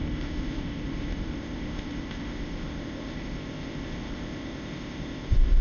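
A steady low mechanical hum like a motor running, with low rumble on the microphone. A few sharp knocks come near the end.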